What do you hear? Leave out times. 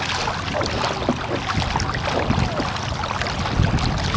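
Choppy water slapping and splashing against the hull of an Epic V8 surfski under way, with wind buffeting the microphone. The splashes come in quick, irregular spatters over a steady rush of noise.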